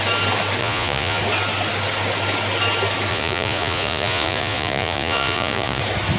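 Shallow rocky stream rushing and splashing over stones in a small cascade, a steady unbroken water noise.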